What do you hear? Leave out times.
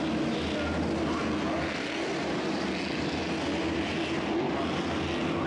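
Several NASCAR race engines running at once, a steady overlapping drone of V8s on track.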